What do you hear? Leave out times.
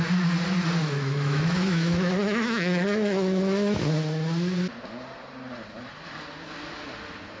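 Rally cars at full throttle on a gravel stage, their engines revving up and dropping back again and again as they change gear and slide through the bends.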